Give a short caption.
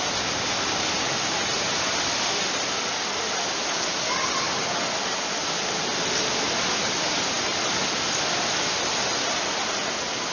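Rain Oculus waterfall: a column of water falling from the ceiling oculus and splashing into a round pool below, a steady, unbroken rush of water.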